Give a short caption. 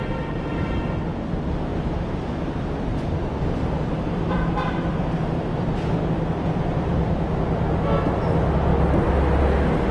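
A car driving through city traffic: steady engine hum and tyre noise.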